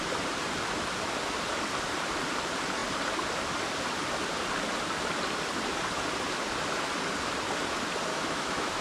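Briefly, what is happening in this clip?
Mountain river flowing, a steady, even rush of water.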